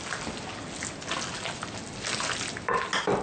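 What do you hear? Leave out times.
Wooden spoon stirring a thick, wet crawfish fritter batter in a glass bowl.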